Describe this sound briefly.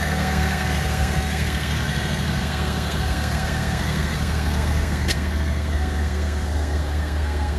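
Japanese mini dump truck's small gasoline engine idling steadily.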